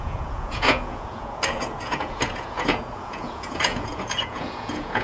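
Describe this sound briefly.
Irregular small metallic clicks and taps, about ten of them, as a small folding metal pocket stove is handled.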